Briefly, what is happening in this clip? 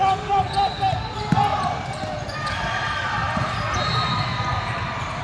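Basketball dribbled on a hardwood court with sneakers squeaking and players and spectators calling out, echoing in a large gym.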